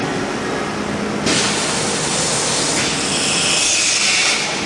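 DAMA HDC-1640 high-speed drilling center running with a steady machine hum. About one and a half seconds in, a loud hiss starts suddenly, grows stronger about three seconds in, and cuts off near the end.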